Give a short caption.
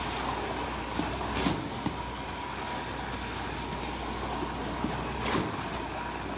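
Concrete pump running during a slab pour.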